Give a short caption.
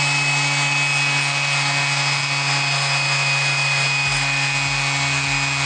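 Electric orbital sander set to its lowest speed, with 120-grit paper, sanding a 3D-printed PLA part to flatten the print's layer lines. The motor runs at a steady pitch along with the rub of the paper on the plastic.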